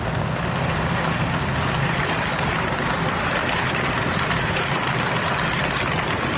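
HO-scale model freight train rolling past: a steady rumble of wheels on the track with a low, even hum.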